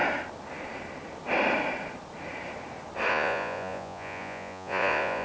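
A man breathing hard: four louder breaths, about one every second and a half to two seconds, with fainter breaths between.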